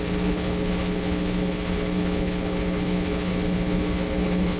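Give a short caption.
Steady electrical mains hum with a buzzy edge and a faint hiss, unchanging throughout, with no speech or room sound audible over it.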